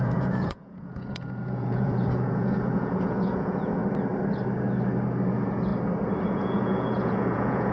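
Steady drone of a small turboprop plane on final approach, slowly growing louder as it nears. A sharp click comes under a second in, after which the sound briefly drops away and builds back up.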